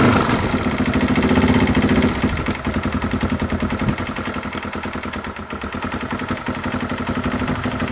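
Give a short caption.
Honda XL250's single-cylinder four-stroke engine running and revving on its first run after a timing-chain replacement.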